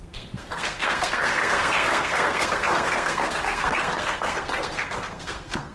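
Applause from a small audience of a few dozen people, many quick hand claps. It rises about half a second in, holds steady for several seconds and dies away near the end.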